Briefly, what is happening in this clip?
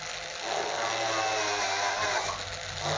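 Electric drill running, its bit boring into a bumper repair patch of melted plastic binder and metal mesh; the motor's pitch wavers as the bit works under load.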